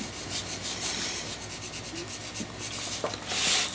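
Graphite pencil shading on drawing paper: faint, scratchy strokes, a little louder near the end.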